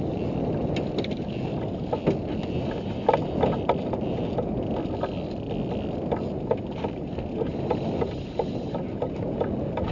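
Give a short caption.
Steady rumble of wind on the microphone aboard a small open boat.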